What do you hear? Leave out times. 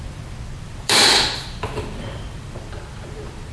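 Side cutters snipping the plastic tabs off a KTM throttle tube.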